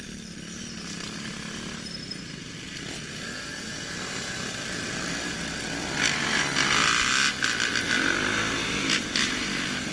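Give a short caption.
Motorcycle engine heard from on board while riding, its pitch climbing several times as it is revved up through the gears, over steady riding noise.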